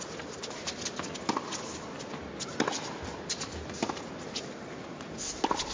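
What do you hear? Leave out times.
Tennis rally on an indoor hard court.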